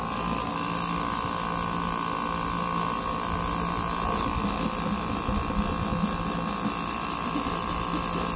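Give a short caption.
Airbrush spraying paint: a steady hiss of air over the continuous buzzing hum of its small compressor motor.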